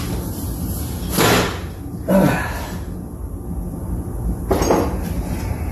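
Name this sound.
vent pipe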